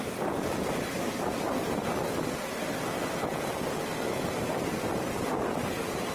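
Water sprayed by an autonomous robotic aircraft washer onto the underside of an F-16's wing: a steady hiss and splatter of spray hitting the metal, with small swells.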